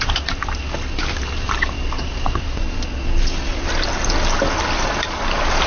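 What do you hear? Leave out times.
Wet squelching and sloshing of chicken pieces being stirred through thick batter in a steel bowl, with many small clicks.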